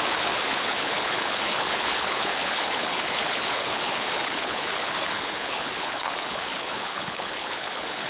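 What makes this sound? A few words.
stream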